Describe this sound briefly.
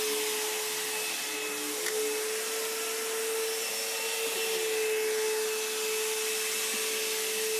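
Bissell CleanView Helix bagless upright vacuum running on carpet.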